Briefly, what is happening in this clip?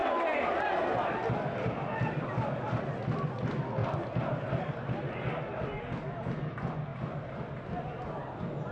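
Football crowd on the terraces of a small ground.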